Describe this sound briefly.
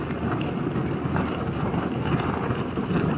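BMW roadster driving over cobblestone streets: a dense, continuous rumble and rattle of the tyres and car on the stones.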